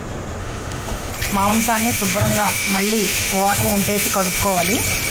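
A steady hiss with a thin high whistle in it starts suddenly about a second in and runs on under a woman's speech.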